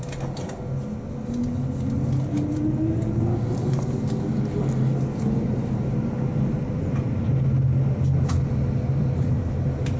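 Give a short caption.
Keihan 8000 series electric train heard from inside the passenger car as it pulls away and accelerates.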